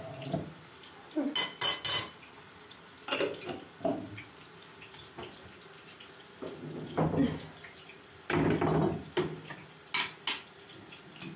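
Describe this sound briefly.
A metal spoon clinking and scraping against glass jars and a small glass dish as pickles are dished out, with glass jars knocked and set down on the counter. Irregular sharp clinks and clatters.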